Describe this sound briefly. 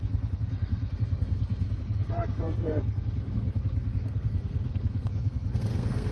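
ATV engines running steadily at low revs.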